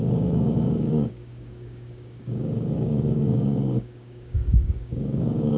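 Small Chinese Crested dog growling low, three long growls spaced a couple of seconds apart. It is a grumpy warning at being disturbed from its nap. A short thump comes just before the third growl.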